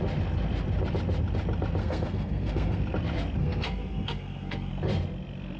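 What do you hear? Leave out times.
Mini excavator's diesel engine running steadily, heard from a distance.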